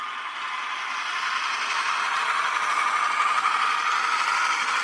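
Model V/Line P Class diesel locomotive's DCC sound decoder playing a diesel engine sound through a small 22x13x6mm bass-enhanced speaker, with almost no deep bass. It grows louder as the loco comes past, loudest about three to four seconds in.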